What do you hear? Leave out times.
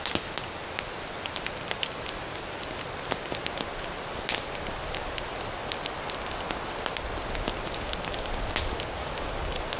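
Wood fire crackling: scattered, irregular sharp pops and snaps over a quiet background.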